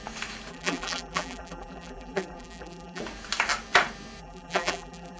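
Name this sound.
balloon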